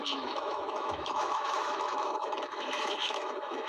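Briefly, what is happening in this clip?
Steady wind and sea noise on an open boat, with indistinct voices speaking underneath and a few light knocks.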